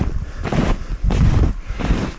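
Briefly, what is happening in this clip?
Snowshoe footsteps crunching and thudding on packed snow at a steady walking rhythm.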